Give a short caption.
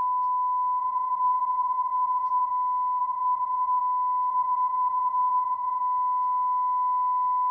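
A steady, high-pitched single test tone from the white-screen ending of a VHS tape, played through a CRT television's speaker.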